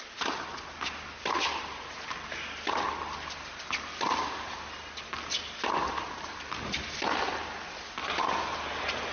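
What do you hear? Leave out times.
Tennis ball hit back and forth by rackets in a rally.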